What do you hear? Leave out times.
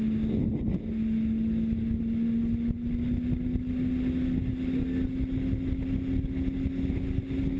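2005 Honda CBR600RR inline-four sport bike engine running hard at a steady high pitch over wind rush, heard from on board.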